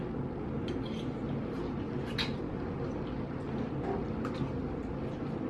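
Spicy noodles being slurped and chewed by two people: wet mouth sounds with a few short, sharp slurps or clicks.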